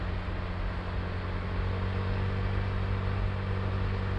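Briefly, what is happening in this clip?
Honda Click i scooter's single-cylinder engine running under way, over a steady rush of noise.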